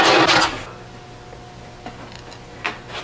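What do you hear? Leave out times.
Small metal engine parts being handled on a steel workbench: scattered clinks, taps and scrapes.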